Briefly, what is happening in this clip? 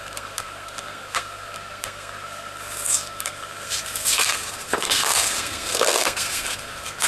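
Masking tape being peeled off a paper wrapping and the paper crinkling as a rolled canvas is unwrapped by hand: scattered small crackles and ticks.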